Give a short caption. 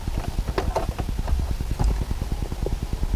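An engine idling: a low, fast, even throbbing that runs steadily throughout, with a few light clicks and knocks over it.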